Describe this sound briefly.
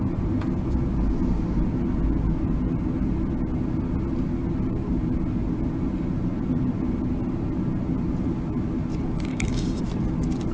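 A steady low hum, as from a fan or motor, runs at an even level throughout.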